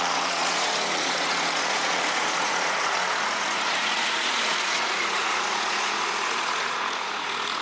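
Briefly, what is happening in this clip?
Dirt-track stock car engine running hard around an oval, its pitch rising and falling as it accelerates down the straights and lifts into the turns.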